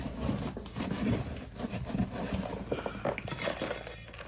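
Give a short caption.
Metal scoop scraping and digging through crumbled, clumpy fertilizer spike powder in a cardboard box. The powder pours into a plastic tub in an irregular run of small crunches and scrapes.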